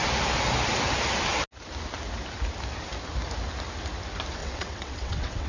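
Rain falling as a dense, steady hiss that cuts off sharply a little under one and a half seconds in. Quieter rain follows, with separate drops ticking now and then.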